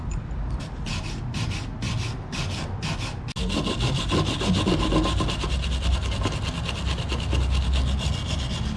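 A metal bike part clamped in a bench vise is worked by hand with rhythmic scraping strokes, about three a second. About three seconds in, a hand-held power tool's spinning abrasive disc takes over, grinding the part with a fast, continuous rasp and a steady whine.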